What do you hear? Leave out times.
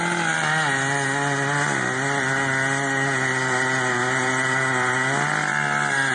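Chainsaw cutting into the base of a large willow trunk, its engine running hard with the pitch dipping and recovering again and again as the chain bogs in the wood.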